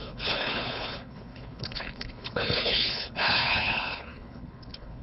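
A man smoking a cigarette: several breathy drags and exhales, with a few small mouth clicks between them.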